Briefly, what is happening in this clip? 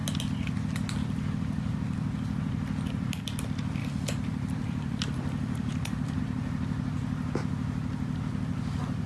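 A cat crunching dry kibble.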